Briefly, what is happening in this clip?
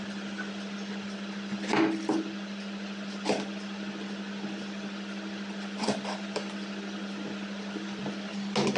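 Cleaver-style knife cutting brinjals into strips on a wooden chopping board.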